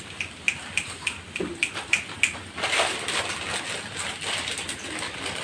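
Snack packets crinkling as they are handled, with short crisp crackles, as of crunching, in the first half, giving way to a denser, steady rustle from about halfway.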